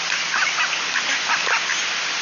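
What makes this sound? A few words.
duck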